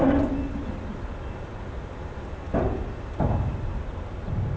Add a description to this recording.
near fort Bengħajsa, the wind hits an iron door at a seemingly abandoned house. (SD702)